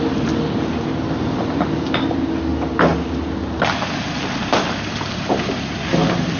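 Sharp clacks of stone on stone from paving-stone work, three about three, four and five seconds in, over a steady engine idle that fades out around the middle.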